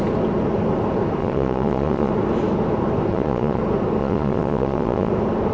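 Steady low hum of a car running at idle, heard from inside it, with no changes.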